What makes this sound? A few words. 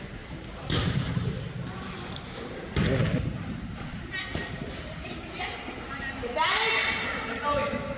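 soccer ball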